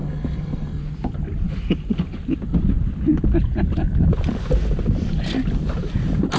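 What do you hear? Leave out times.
Bass boat on the water.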